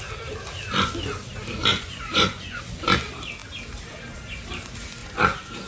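A pig grunting, about five short grunts spread across a few seconds.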